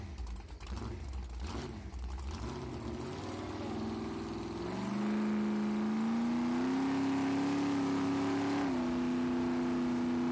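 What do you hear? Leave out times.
Carbureted V8 with open chrome headers driving a jet boat. It starts at a lumpy, pulsing idle.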